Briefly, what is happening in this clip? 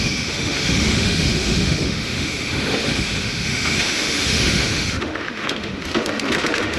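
Mountain bike rolling fast along a dirt singletrack: a steady rush of tyre and wind noise.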